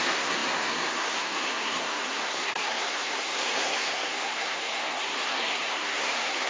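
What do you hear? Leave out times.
Small ocean waves breaking and washing up the shore.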